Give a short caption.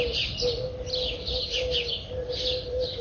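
Many birds chirping in quick, continuous calls over a steady low hum.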